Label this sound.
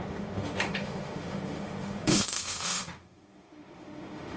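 power tool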